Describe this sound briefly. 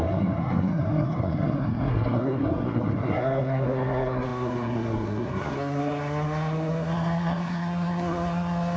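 Small motorcycle engine running while the bike rides up a steep concrete road.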